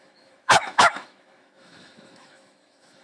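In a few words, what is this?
dog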